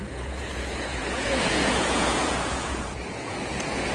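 Sea surf washing on the shore: a wave swells to its loudest about two seconds in and eases off a second later.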